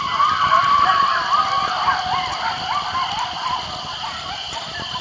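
A pack of coyotes howling and yipping, faint, many wavering calls that rise and fall and overlap one another. A steady high drone runs underneath.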